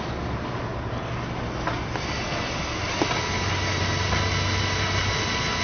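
Cordless drill spinning a foam polishing cone at medium speed, buffing plastic-headlight cleaner into a crack in a plastic vehicle body panel. Its motor makes a steady whine that grows stronger about two seconds in.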